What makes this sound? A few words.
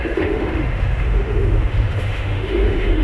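pigeon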